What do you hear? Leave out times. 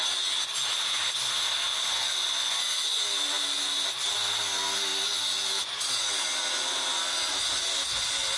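Angle grinder with a thin abrasive cutting disc cutting through steel rebar, a loud grinding screech with a strong high whine.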